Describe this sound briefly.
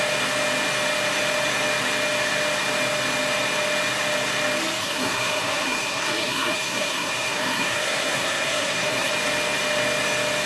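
Metal lathe running an automatic internal-turning cycle: a steady motor hum and whine as the boring tool cuts inside a spinning tube.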